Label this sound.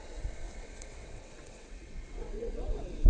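wind noise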